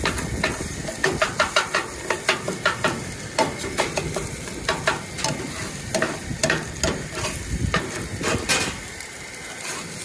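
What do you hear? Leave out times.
Scrambled eggs and hot dogs sizzling in a nonstick frying pan on a camp stove, with a silicone spatula scraping and tapping against the pan again and again as the food is stirred.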